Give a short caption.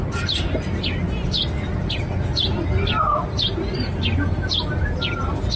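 Small birds chirping.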